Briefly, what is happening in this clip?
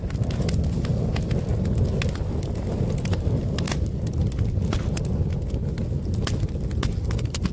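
Wood fire in a fireplace crackling.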